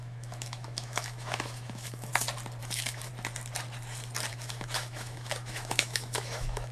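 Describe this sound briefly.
A small cardboard box being cut open: scattered scrapes, clicks and crinkles of a small blade slitting the packing tape and cardboard flaps being worked loose.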